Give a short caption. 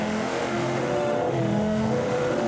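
Mud truck on tractor tires, its engine run hard through a mud pit. The pitch stays high and wavers for most of the time.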